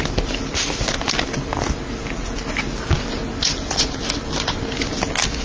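Trading cards being handled and slid into clear plastic sleeves by gloved hands: faint, scattered ticks and rustles of card and plastic, with a few sharper clicks about two and a half seconds in and again near the end.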